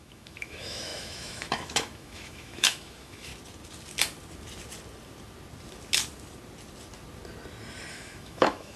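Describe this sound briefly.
Wooden chopsticks clicking and scraping against a ceramic plate while food is scraped off the tilted plate. The clicks are sharp and come at irregular intervals.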